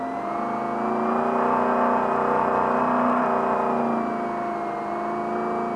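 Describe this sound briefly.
Trophy truck engine heard from inside the cab, revving up and easing off as the truck accelerates, with the pitch rising in three surges. A steady thin tone runs underneath.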